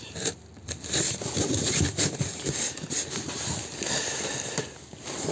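Cardboard box being handled and its flaps folded down over packed parts: irregular rustling and scraping of cardboard with light knocks and clicks.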